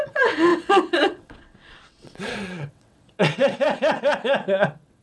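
People laughing: a burst of laughter, a breathy exhale about two seconds in, then a quick run of even 'ha-ha' pulses that stops shortly before the end.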